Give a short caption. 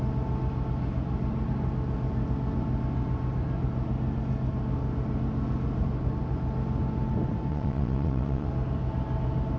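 Large car ferry's diesel machinery running, heard on its open deck: a steady low hum with several steady tones above it.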